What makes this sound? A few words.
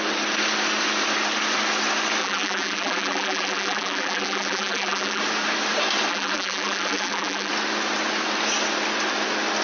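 boiling water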